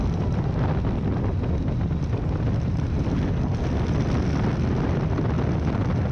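A motorcycle riding at steady road speed: engine drone mixed with wind rushing over the microphone.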